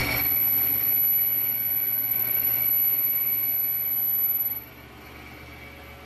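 Mini metal lathe taking a heavy facing cut in aluminium: a steady, very high-pitched squeal over the machine's running noise. The squeal cuts off abruptly about four and a half seconds in, leaving only a faint hum.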